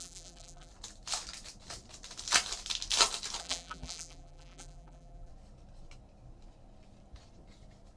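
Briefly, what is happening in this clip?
Hands handling a trading-card box and tearing open a foil card pack: irregular clicks and taps of cardboard.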